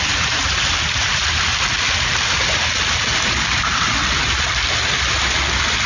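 Stone courtyard fountain splashing: a steady, even wash of falling water.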